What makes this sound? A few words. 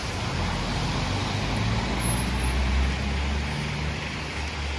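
bus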